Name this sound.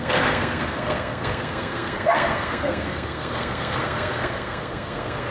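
garage door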